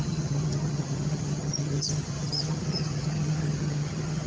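Steady low outdoor rumble, with a few short high chirps about two to three seconds in.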